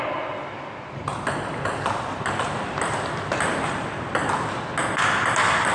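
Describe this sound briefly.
Table tennis rally.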